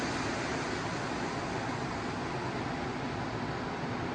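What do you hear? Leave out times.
Montreal Metro MR-73 rubber-tyred train pulling out of the station.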